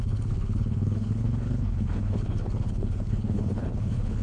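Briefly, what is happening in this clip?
Yamaha Y15ZR's single-cylinder 150cc four-stroke engine running under way in a steady low drone, a sound the title likens to a helicopter.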